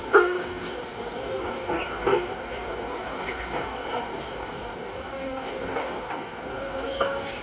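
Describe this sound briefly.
A steady, high-pitched insect trill runs throughout, with a few short knocks.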